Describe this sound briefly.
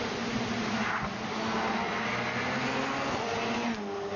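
Race car engine under hard acceleration up a hill-climb course, loud throughout.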